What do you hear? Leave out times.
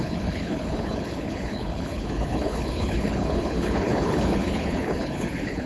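Freight train cars, mostly tank cars and boxcars, rolling past at speed with the wheels rumbling and clacking over the rails.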